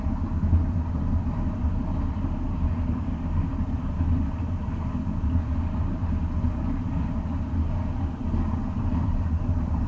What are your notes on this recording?
water frowing out pf the dam. mics at pipe's mouth